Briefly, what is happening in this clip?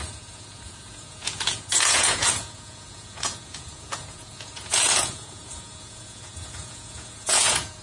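Loose plastic Lego bricks clattering and shifting under the feet of a servo-driven legged robot walking over the pile.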